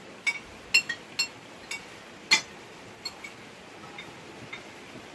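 Spoons clinking against soup plates as people eat: a scattering of light, ringing clinks, thickest in the first three seconds, the loudest about two and a half seconds in.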